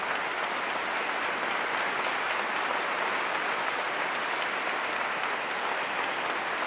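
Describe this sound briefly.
Concert-hall audience applauding.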